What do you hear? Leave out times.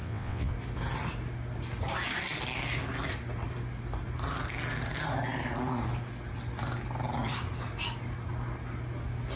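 Dogs growling in play during a tug-of-war game, in short bouts.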